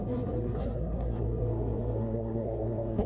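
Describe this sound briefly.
A steady low hum of a running motor throughout, with short rattles and clinks as dry dog kibble and stainless steel bowls are handled.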